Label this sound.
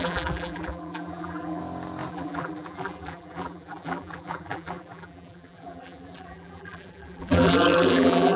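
generator engine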